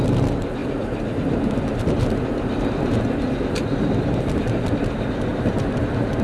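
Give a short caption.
A car driving in freeway traffic: steady engine and road noise with a low drone, broken by a few brief knocks.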